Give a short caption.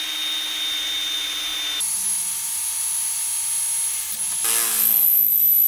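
A single sharp click from a centre punch marking the hole.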